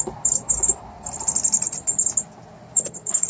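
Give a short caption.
Fledgling northern cardinals calling: runs of rapid, very high, thin chip notes, repeated several times.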